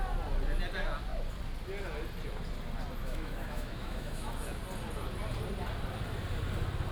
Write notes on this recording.
In the Night Market, Traffic sound, local dishes, Binaural recordings, Sony PCM D100+ Soundman OKM II